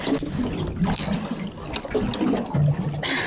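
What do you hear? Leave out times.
Busy close-up handling noise while a fishing rod and spinning reel are worked on an aluminium boat: irregular knocks, clicks and rubbing, with muffled voices and wind in between.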